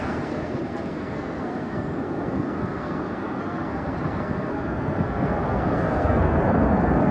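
Twin-engine jet airliner's engines at high power on the takeoff roll: a steady, broad rush of jet noise that grows louder and deeper over the last couple of seconds. A car passes close by at the start.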